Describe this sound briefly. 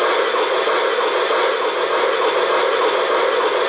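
Sound decoder in an LGB model of a Harz narrow-gauge 2-10-2T steam locomotive playing its steam-engine sounds: a steady rushing steam noise.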